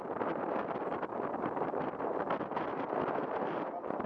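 Wind buffeting the microphone on an open boat at sea: a steady, loud rushing noise.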